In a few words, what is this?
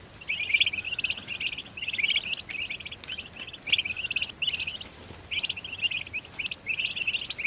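turkey poult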